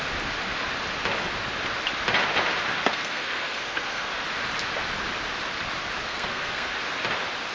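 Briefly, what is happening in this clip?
Heavy rain falling steadily, a dense even hiss with a few brief louder swells.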